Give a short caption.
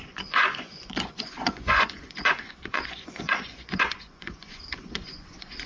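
Small metal clicks and taps of compressor parts being handled by hand, irregular and spread throughout.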